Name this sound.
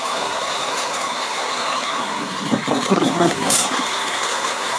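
arc welding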